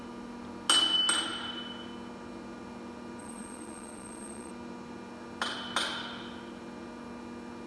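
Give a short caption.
A hand hammer striking the steel tooling of a pipe-bending machine.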